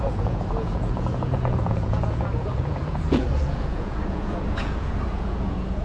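Shisha water base bubbling as smoke is drawn through it: a steady low gurgle with many small quick pops, strongest from about a second and a half to three seconds in.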